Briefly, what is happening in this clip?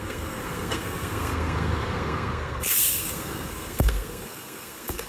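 TIG welding torch striking short arcs on a stainless steel exhaust tip.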